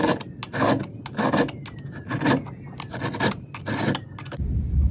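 A hand file rasping across a steel Galil bolt's locking lug in short, evenly spaced strokes, about one every two-thirds of a second, stopping about four and a half seconds in. The file is taking material off the lug's leading edges where marking compound showed contact, to force-match the bolt.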